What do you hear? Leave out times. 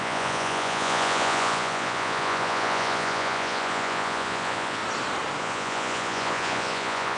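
Road traffic noise at a city intersection: a continuous hiss of cars and tyres.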